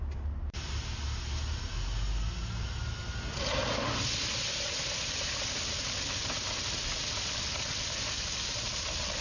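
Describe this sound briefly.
Gravel pouring out of the tailgate of an aluminum East end-dump trailer.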